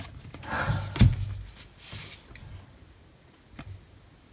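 Playing cards handled one at a time: a card slid off the front of the deck with soft swishing, a sharp tap about a second in, and another swish about two seconds in.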